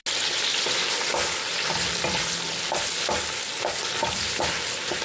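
Onion wedges sizzling in hot oil in a stainless steel pot while a wooden spoon stirs them, knocking against the pot about eight times.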